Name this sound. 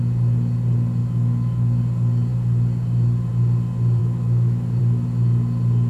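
hum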